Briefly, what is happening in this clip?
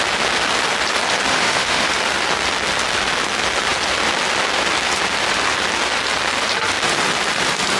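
Steady rain falling, a dense even hiss.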